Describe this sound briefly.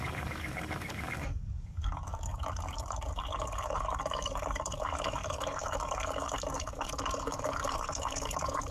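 Hot water poured from a camp pot into a pour-over coffee dripper, trickling and dripping through the grounds into the mug below.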